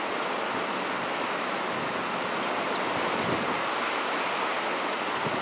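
Surf: small waves breaking and washing up a sandy beach in a steady rush.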